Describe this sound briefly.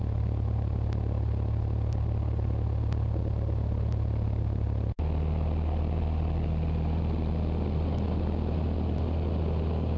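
Cessna 172's piston engine and propeller droning steadily, heard inside the cabin.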